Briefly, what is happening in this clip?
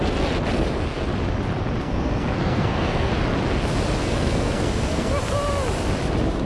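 Wind rushing over a wrist-mounted camera's microphone during a tandem parachute descent, a steady loud noise.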